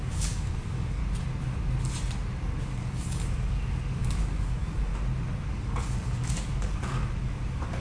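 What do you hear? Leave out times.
Trading cards and rigid plastic card holders being handled and set down: scattered soft clicks and slides.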